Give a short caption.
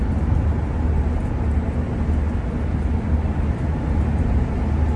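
Steady low rumble of a large motorhome's engine and tyres at highway speed, heard from inside the cab.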